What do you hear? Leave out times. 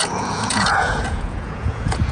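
A few sharp clicks and a short rustling scrape from handling the CCTV camera's back box and cabling, with the engineer tugging at a cable that is jammed tight in the box.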